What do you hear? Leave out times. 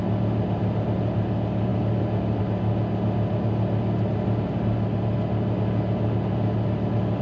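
Caterpillar motor grader's diesel engine running steadily as the machine travels, an even low drone with a faint steady whine above it.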